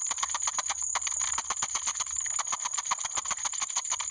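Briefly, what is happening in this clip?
A hoe scraping and turning a wet cement, sand and gravel mix on a concrete slab. A steady high-pitched buzz with rapid, even clicking runs under it.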